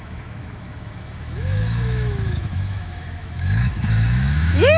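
1983 Mazda RX-7's 12A two-rotor rotary engine idling, then revved three times, each blip a quick rise in pitch that falls away.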